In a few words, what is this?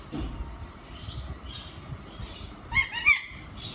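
parrot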